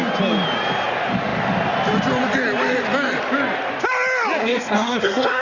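Several men talking over one another on a football sideline, with stadium crowd noise behind them; a loud, high-pitched shout breaks out about four seconds in, and another near the end.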